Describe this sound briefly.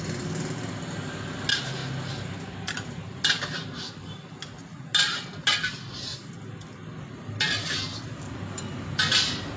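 Steel ladle and spatula clanking and scraping against a large steel wok over a steady low hum from the stove.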